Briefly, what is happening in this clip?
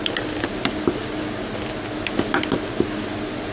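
Plastic spoon stirring liquid slime mix in a small plastic cup, clicking and scraping against the cup's sides: light irregular clicks, some in quick clusters.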